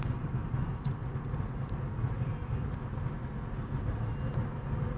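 Steady low rumble of a car driving at road speed, heard from inside the cabin: road, engine and wind noise together, with a few faint clicks.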